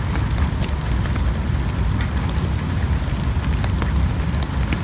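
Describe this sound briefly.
Steady rain falling on wild geranium leaves: an even hiss scattered with many sharp ticks of single drops striking the foliage, over a low rumble underneath.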